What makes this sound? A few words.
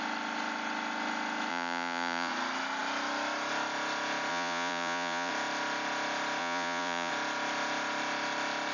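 diesel engine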